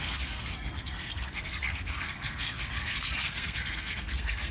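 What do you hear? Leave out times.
A large flock of gulls calling all at once, a dense, continuous din of squealing cries. A steady low rumble runs underneath.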